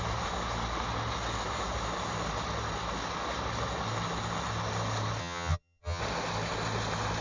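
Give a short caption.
Floating pond aerator fountain splashing steadily as its jet of water falls back onto the pond, with a steady low motor hum underneath.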